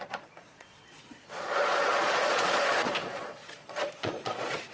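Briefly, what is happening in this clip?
Black plastic lattice sheets and hand tools being handled: bursts of rapid rattling clicks.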